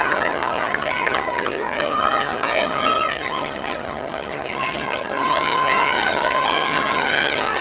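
Field hockey players and spectators calling and shouting over one another, many voices at once with no words clear.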